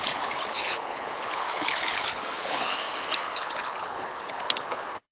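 Rustling and crackling handling noises, with waterproof clothing and landing-net mesh being moved, over a steady hiss; it cuts off suddenly near the end.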